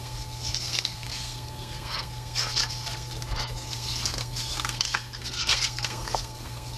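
Thick paper pages of a coloring book being turned by hand, rustling in several short swishes over a steady low hum.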